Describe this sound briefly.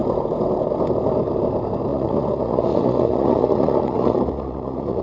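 Stand-up jet ski's engine running under way across open water.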